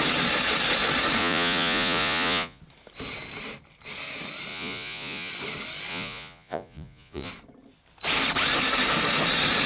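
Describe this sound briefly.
DeWalt cordless drill boring into steel in three long runs with short pauses between, the bit giving a steady high squeal as it cuts.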